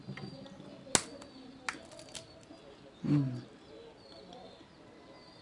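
Boiled peanut shells being split open by hand: a sharp crack a little over half a second in and a few softer clicks. About halfway through comes a short, low sound that falls in pitch.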